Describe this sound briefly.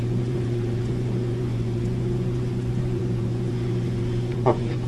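Steady low electrical hum of a running kitchen appliance.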